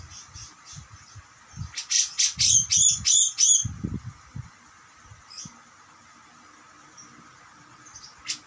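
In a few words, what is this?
bulbul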